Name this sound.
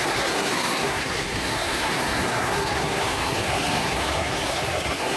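ocean waves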